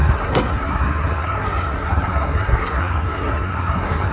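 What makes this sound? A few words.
machinery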